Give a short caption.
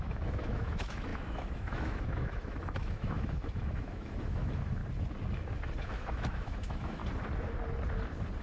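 Mountain bike riding a dirt trail: a steady rumble of wind buffeting the camera microphone and tyres on the ground.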